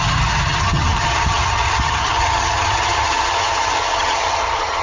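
Worx cordless electric chainsaw running and cutting into a pear tree limb overhead: a steady rasp of the chain through the wood. A low hum underneath fades out about two and a half to three and a half seconds in.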